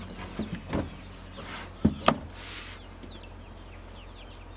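A few sharp knocks and a short rustle of cardboard and foam packing as a heavy inverter is handled and set down in its box, the loudest a pair of knocks about two seconds in. Birds chirp repeatedly throughout, over a steady low hum.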